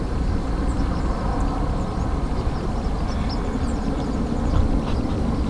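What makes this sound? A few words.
outdoor ambience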